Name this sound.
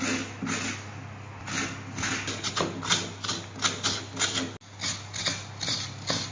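coconut scraper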